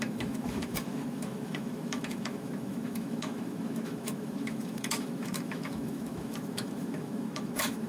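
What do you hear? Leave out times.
Scattered metallic clicks and clinks of a timing chain and cam gear being handled and fitted on a GM 5.3 V8 block, in bunches with pauses between, over a steady low hum.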